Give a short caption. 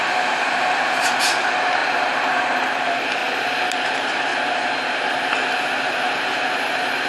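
A Metra bilevel commuter train running at the platform, with a steady drone and hum as it gets ready to leave and pulls out.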